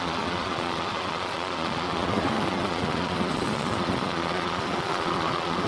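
Steady, distant jet noise from a B-2 Spirit bomber's four General Electric F118 turbofans as it comes in on final approach, an even hiss with a low hum under it.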